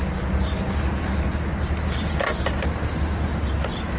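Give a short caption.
Open-air ambience: a steady low rumble with faint, scattered bird chirps and a few sharp clicks.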